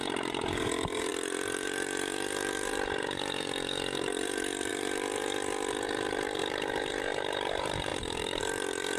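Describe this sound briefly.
Enduro dirt bike's engine running at a steady cruising throttle.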